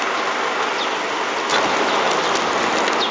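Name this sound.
outdoor ambience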